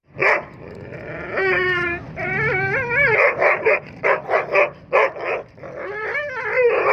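A large dog barking and whining. One sharp bark, then wavering high whines mixed with a quick run of short barks, and another bark near the end.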